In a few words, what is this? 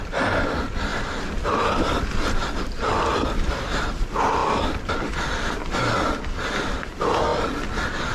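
breathing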